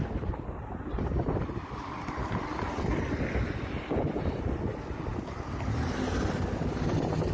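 Wind buffeting the microphone in uneven gusts over the low rumble of street traffic.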